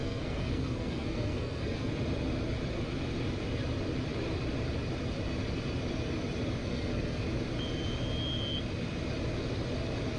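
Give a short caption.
Steady cockpit noise of a Cessna Citation XLS on approach, with gear and flaps down: an even rush of airflow and engine noise.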